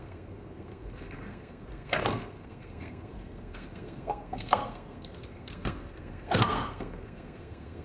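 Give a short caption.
Scattered knocks and clunks, about five in all, from a rebuilt vacuum brake booster being handled and turned against a truck's firewall.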